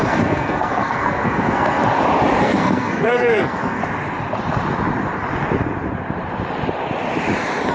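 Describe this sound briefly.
Street traffic noise from cars on a road, steady throughout.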